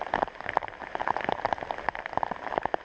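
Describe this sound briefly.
Heavy rain falling steadily, with a dense, rapid run of close drop hits on the wet tarp just above the camera.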